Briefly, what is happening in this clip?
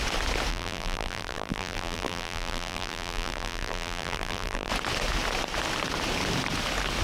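Steady rain falling, a dense patter of drops.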